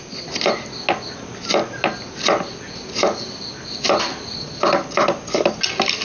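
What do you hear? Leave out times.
Large knife chopping peeled tender bamboo shoot on a wooden cutting board.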